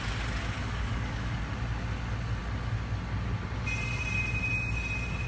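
Steady low rumble of engine and road noise inside a moving vehicle's cabin. About four seconds in, a steady high-pitched tone joins for nearly two seconds, then stops.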